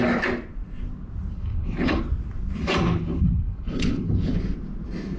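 Metal G-clamps being set on a steel-topped bench and workpiece: a handful of separate metal clunks and scrapes, the loudest about three seconds in.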